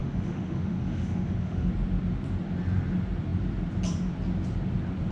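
Steady low hum with a few faint light clicks and taps. The brightest tap comes about four seconds in, as a drinking glass is raised to the lips.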